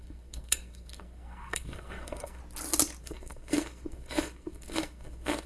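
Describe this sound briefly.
Crisp vegetables being chewed close to a clip-on microphone.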